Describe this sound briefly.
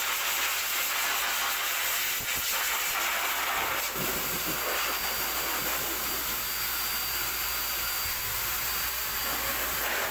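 Pet grooming blower dryer running steadily, a loud rushing hiss of air with a faint high whistle.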